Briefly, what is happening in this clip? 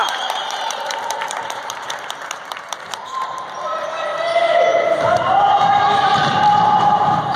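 A basketball being dribbled on a hardwood gym floor.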